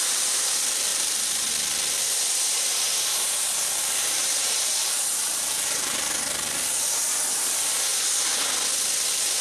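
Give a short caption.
Pressure washer wand spraying a fan-shaped jet of water onto a cover to rinse off the cleaner: a loud, steady hiss of spray.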